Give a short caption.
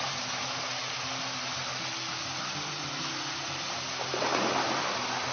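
Steady rush of a small waterfall splashing over sandstone boulders into a rock pool.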